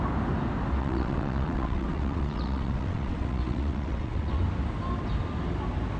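Steady low background rumble with a few faint, short bird chirps scattered through it.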